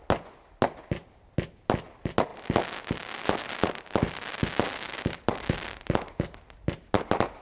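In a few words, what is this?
fireworks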